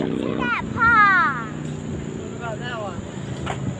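A child's wordless high-pitched vocal sounds: a loud squeal that glides down in pitch about a second in, then shorter calls near the three-second mark.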